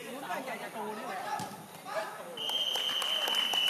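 Players and spectators calling out on a soccer pitch, then a referee's whistle sounds one long steady blast starting about two and a half seconds in.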